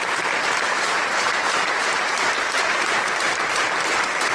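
Steady applause from a concert audience: many hands clapping at once, evenly and without a break.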